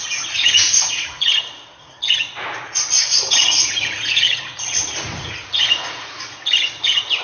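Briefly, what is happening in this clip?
Budgerigar chattering, a rapid, almost unbroken run of high chirps, warbles and squawks.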